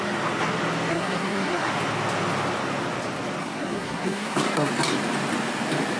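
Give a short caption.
Steady background noise of a street food stall.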